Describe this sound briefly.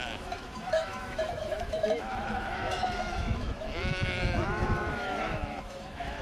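A large flock of sheep bleating, many calls overlapping one another without a break.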